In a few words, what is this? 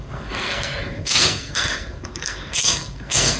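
spray can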